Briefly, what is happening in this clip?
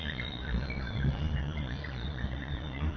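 Outdoor background of many short, high bird chirps throughout.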